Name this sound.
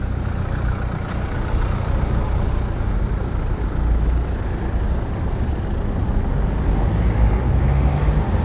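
traffic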